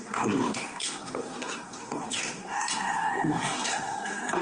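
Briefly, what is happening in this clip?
Close-up wet eating sounds: fingers pulling and tearing cooked yellowfin tuna flesh off the bone, with chewing and many short wet smacks and clicks.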